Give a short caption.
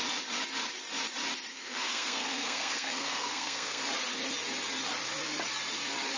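Electric arc welding on steel: a continuous crackling, hissing arc as the frame's square tubing is welded.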